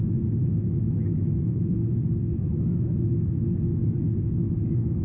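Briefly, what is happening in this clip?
Steady jet cabin noise inside a Boeing 777-300ER.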